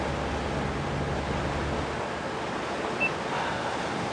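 Steady rush of wind and water from a cruiser under way across open harbour water, with a faint low hum in the first couple of seconds. A single short high blip sounds about three seconds in.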